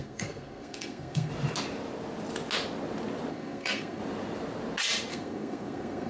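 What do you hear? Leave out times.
Duct tape being pulled, peeled and pressed into strips by hand: a string of sharp clicks and short crackling snaps at irregular intervals.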